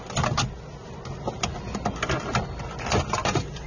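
Clear plastic cover over a pachislot machine's circuit board being unclipped and lifted off by hand: a string of sharp plastic clicks and knocks, loudest about three seconds in.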